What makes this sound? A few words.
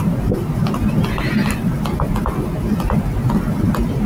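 stylus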